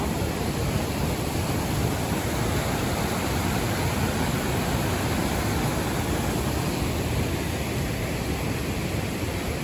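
Steady rush of water pouring down a wide, stepped waterfall.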